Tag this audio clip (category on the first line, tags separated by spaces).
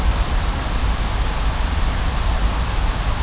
Soundscapes > Nature
soundscape natural-soundscape phenological-recording field-recording meadow alice-holt-forest nature raspberry-pi